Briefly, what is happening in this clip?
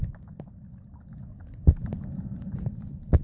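Muffled underwater water movement around a submerged camera: a low, uneven rumbling and sloshing, broken by many irregular clicks and knocks.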